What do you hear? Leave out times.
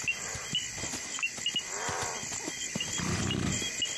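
Night insects chirping steadily.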